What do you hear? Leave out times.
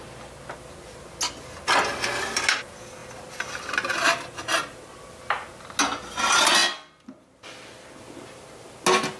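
Close-miked handling of miniature cookware and a small toy-sized oven.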